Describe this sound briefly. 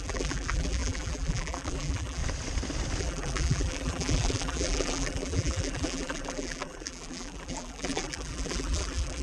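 Cube Stereo Hybrid 160 full-suspension e-mountain bike ridden fast down a dirt trail: its tyres rumble over the ground, the bike rattles and knocks over the bumps, and wind buffets the microphone.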